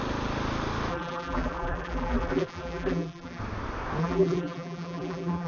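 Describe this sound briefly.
Mercedes C63 AMG's V8 exhaust revving and accelerating, its pitch rising and falling several times, heard over the steady running of a Husqvarna 701 supermoto's single-cylinder engine and road noise from the following bike.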